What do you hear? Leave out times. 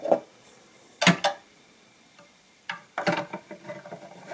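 Triumphator KA mechanical adding machine handled and set down on a wooden table: a series of clunks and clicks.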